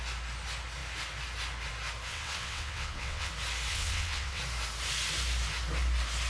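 Glover steam locomotive working toward the listener with a steady beat of exhaust chuffs. From about five seconds in, a louder hiss of steam from the open cylinder cocks joins in. A low rumble of wind on the microphone runs underneath.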